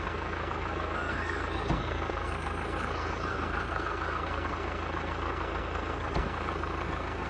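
A tractor engine runs steadily at one speed, with a steady high whine through it. A few faint chirps come in the first half, and there are two short clicks.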